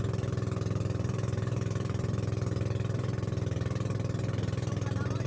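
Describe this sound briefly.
Motorized outrigger boat's engine running steadily under way, a constant low drone, with water rushing and splashing along the hull.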